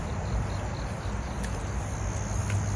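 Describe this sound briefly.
Crickets chirping in short, evenly repeated pulses.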